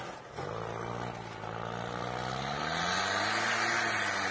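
Engine of a 4x4 pickup truck revving hard as it drives through deep snow. The revs drop sharply about half a second in, then climb slowly for a few seconds and fall away again near the end.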